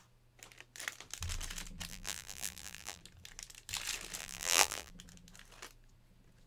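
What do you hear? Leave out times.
Foil trading-card pack wrapper crinkling as it is handled and torn open.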